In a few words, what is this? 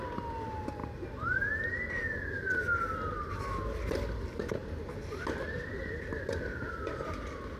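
siren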